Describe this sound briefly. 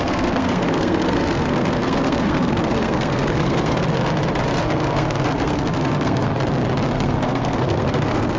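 Space Shuttle ascending: the loud, steady rumble of its solid rocket boosters and main engines firing.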